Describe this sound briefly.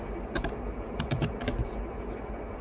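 Computer keyboard keystrokes.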